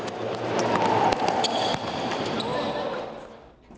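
Futsal training on an indoor court in a large hall: sharp ball strikes and knocks over running footsteps and players' voices. The sound fades out near the end.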